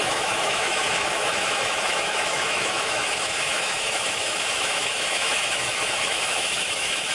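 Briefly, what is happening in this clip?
Oxy-acetylene torch flame hissing steadily while it heats copper.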